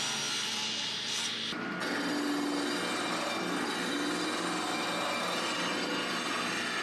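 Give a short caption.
Disc sander running with a wooden block pressed against the abrasive disc, grinding the wood down.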